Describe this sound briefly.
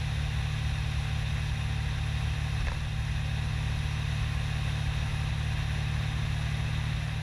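Yamaha MT-09 Tracer's three-cylinder engine running steadily at road speed, with a heavy low rumble of wind on the camera microphone.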